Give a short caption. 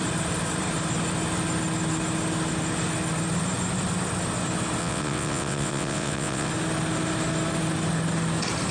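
Crane engine running steadily while hoisting a chiller.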